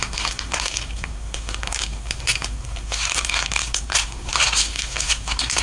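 Thin clear plastic bag crinkling in quick, irregular crackles as hands pull it open and handle the small charm inside.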